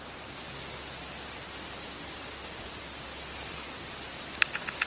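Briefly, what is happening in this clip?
Wild songbirds in pine trees: many short high chirps and calls throughout.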